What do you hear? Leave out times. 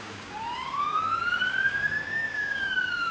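Ambulance siren starting up: two short rising whoops.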